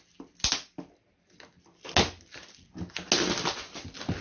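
Plastic shrink-wrap being torn and pulled off a cardboard board-game box. There are a couple of sharp crackles, then steady crinkling of plastic from about three seconds in.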